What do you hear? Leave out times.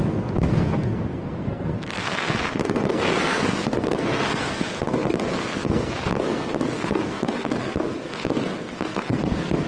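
Aerial fireworks display: a rapid run of sharp bangs over a dense, continuous crackle.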